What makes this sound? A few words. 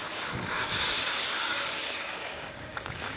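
ice skates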